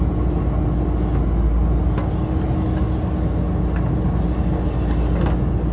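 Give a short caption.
JCB 3DX backhoe loader's diesel engine running steadily as the backhoe arm digs and swings soil, its note swelling a few times under hydraulic load.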